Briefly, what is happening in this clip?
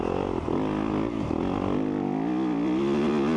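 2019 Yamaha YZ250F's 250cc four-stroke single-cylinder engine revving up and down repeatedly as the dirt bike is ridden around a motocross track.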